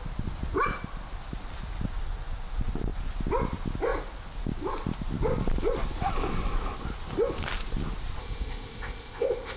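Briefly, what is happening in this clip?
Dogs barking in short, repeated barks while playing.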